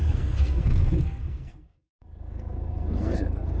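Low, steady engine and road rumble heard inside the cab of a Toyota Hilux pickup on the move. It fades out to a moment of silence about two seconds in, then fades back in.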